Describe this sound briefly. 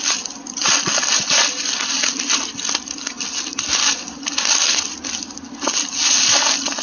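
Dry fallen leaves crunching and crackling underfoot in a run of uneven steps, starting suddenly after quiet.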